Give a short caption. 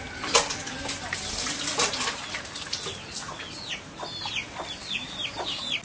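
Chickens clucking.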